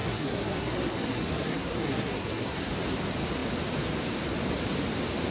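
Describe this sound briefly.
Snowmelt-fed mountain waterfall pouring steadily onto rocks: a constant, even rush of falling water.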